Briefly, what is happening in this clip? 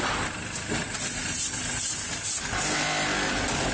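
Concrete block-making machine (Hitech Engineering HT-1029) running through its moulding cycle: a steady mechanical hum with a few sharp knocks.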